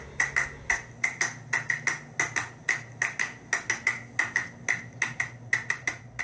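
A steady run of crisp clicks or snaps, about five a second, in a slightly uneven rhythm, like a finger-snap beat.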